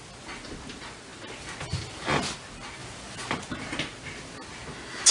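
A few faint clicks and soft knocks, scattered over several seconds, from hands adjusting the small metal tripod and equatorial mount of a TAL-65 telescope.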